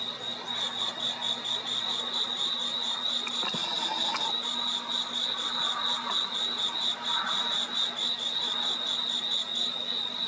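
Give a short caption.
Crickets trilling steadily at night: a continuous high, rapidly pulsing trill.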